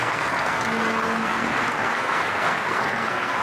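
Audience applauding steadily, welcoming a speaker who has just been introduced.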